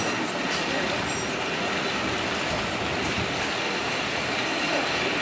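A water-balanced cliff railway car rolling up its steep track, making a steady rumble and hiss of wheels and hauling cables.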